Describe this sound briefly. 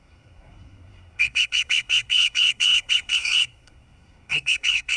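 Osprey calling close by.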